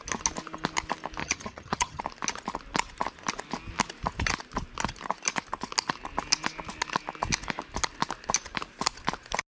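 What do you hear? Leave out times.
Hooves of several horses clip-clopping on an asphalt road, an irregular clatter of many overlapping strikes, heard from the saddle of one of the horses.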